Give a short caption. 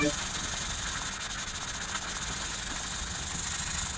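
Waterproof sandpaper, used dry, rubbed by hand over a steel axe head.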